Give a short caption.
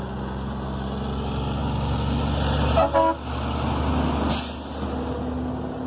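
Diesel semi-trailer truck pulling away and accelerating past.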